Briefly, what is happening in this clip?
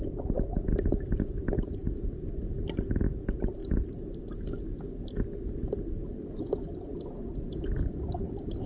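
Muffled underwater sound in shallow sea water.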